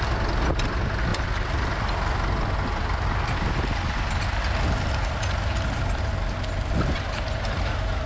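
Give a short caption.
Massey Ferguson tractor engine running steadily under load as it pulls a mounted plough through stubble.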